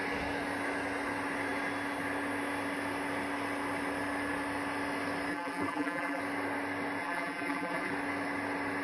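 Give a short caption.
Steady machine hum with a constant hiss and a low steady tone, unchanging in pitch and level.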